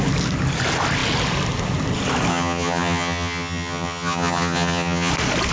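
Wind buffeting the microphone over gentle waves lapping at the shoreline, with a low hum underneath in the first couple of seconds.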